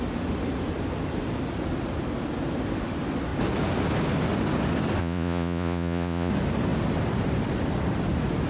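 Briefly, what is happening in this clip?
Steady rushing of a mountain river, a dense, even noise with no distinct events.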